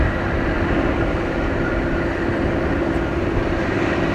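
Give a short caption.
Hamagumo-class patrol boat's engines running under way, a steady drone with a held hum heard across the water.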